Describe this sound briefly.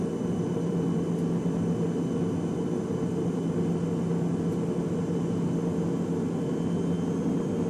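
MD-83's rear-mounted Pratt & Whitney JT8D turbofan running at approach power, heard from inside the cabin beside the engine: a steady hum with a thin high whine that drifts slightly in pitch.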